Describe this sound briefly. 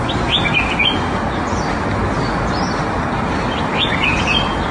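Small birds chirping in short, scattered bursts over a steady outdoor background hiss.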